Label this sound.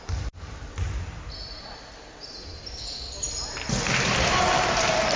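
basketball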